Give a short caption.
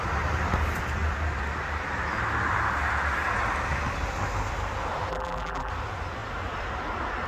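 Outdoor dawn ambience.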